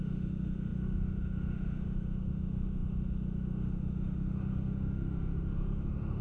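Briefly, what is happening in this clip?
Suzuki Smash 115 motorcycle's small single-cylinder four-stroke engine running steadily while riding, with road and wind noise.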